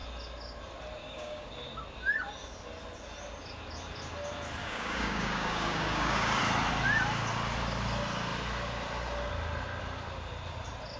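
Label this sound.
oriole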